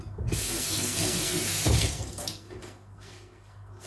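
Tap running into a sink for about two seconds, starting sharply about half a second in, with one dull thump near the end of the flow.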